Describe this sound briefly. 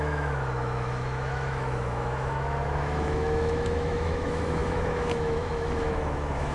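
Motorcycle engine running at low riding speed.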